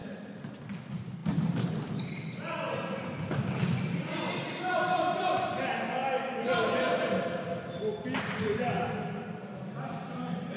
maj, Belgrade - Fudbalska sala (Football hall)
15 June